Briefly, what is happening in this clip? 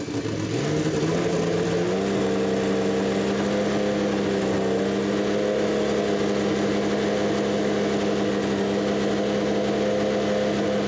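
Porsche 961's 2.9-litre twin-turbo flat-six fires up.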